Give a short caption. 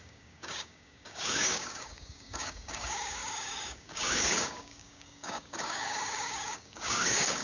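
RC rock crawler's electric motor and drivetrain whining in repeated stop-start throttle bursts.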